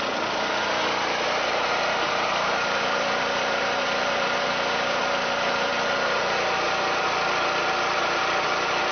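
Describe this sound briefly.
Honda EU7000is fuel-injected single-cylinder inverter generator running steadily while it powers a house.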